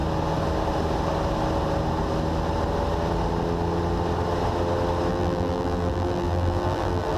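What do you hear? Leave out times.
Cessna light aircraft's piston engine and propeller running steadily in cruise, heard from inside the cabin as a loud, even drone.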